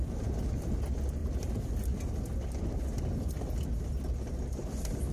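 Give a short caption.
Daihatsu Terios driving on a rough gravel road: a steady low rumble of engine and tyres, with faint scattered clicks throughout.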